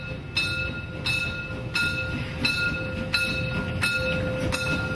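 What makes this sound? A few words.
locomotive bell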